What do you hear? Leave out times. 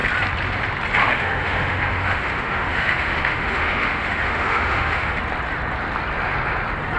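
Shopping cart being pushed.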